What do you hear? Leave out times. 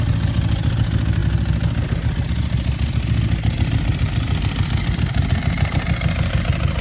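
2010 Ducati Streetfighter's 1099 cc L-twin idling through Termignoni carbon twin silencers, a steady, even beat.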